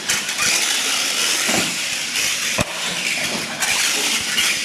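Radio-controlled monster truck running across a concrete floor, a steady high-pitched noise of motor and tyres, with one sharp knock about three seconds in.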